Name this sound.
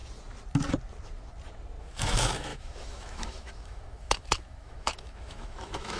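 screed board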